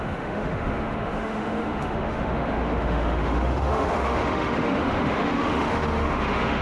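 Wind rushing over the microphone of a moving electric mountain bike on an asphalt road, with low buffeting that builds louder from about two and a half seconds in, mixed with tyre noise and the sound of oncoming cars.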